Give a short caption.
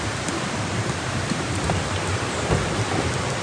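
Wood campfire crackling.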